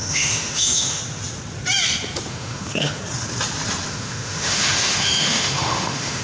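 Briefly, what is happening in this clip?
Macaques giving a series of short, high-pitched squealing calls.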